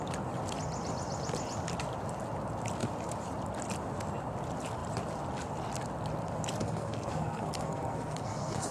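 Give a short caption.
Water sloshing and lapping around a small kayak hull as it moves on calm water, with scattered small clicks and knocks.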